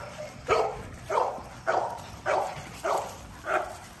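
A French bulldog barking repeatedly in a steady rhythm: about seven short barks, roughly one every half second or so, stopping shortly before the end.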